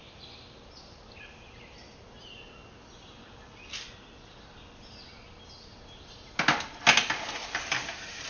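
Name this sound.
baking tray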